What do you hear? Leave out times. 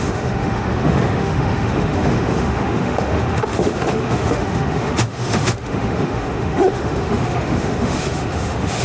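Cardboard shipping box being handled on a packing table, with a few scattered knocks and scrapes, over a steady warehouse hum.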